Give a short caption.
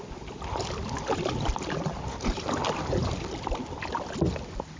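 Kayak paddles dipping and splashing in calm sea water in uneven strokes.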